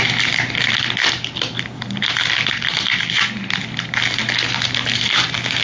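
Foil wrapper of a Pokémon trading-card booster pack being torn open and crinkled by hand: a run of irregular crackles and sharp crinkles.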